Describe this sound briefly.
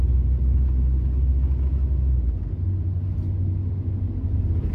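Interior sound of a Scania N230UD double-decker bus on the move: its five-cylinder diesel engine and driveline running steadily with a deep rumble.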